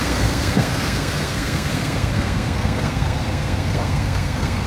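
Steady rain on a moving car's windows and body, heard from inside the cabin, over the low hum of the engine and tyres on the wet road.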